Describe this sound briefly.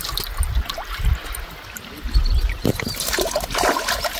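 Lake water splashing and trickling in irregular bursts.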